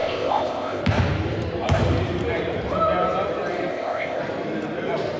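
A basketball bouncing on a hardwood gym floor four times at uneven intervals, each bounce echoing in the hall, over a steady murmur of crowd chatter. A brief squeak about halfway through.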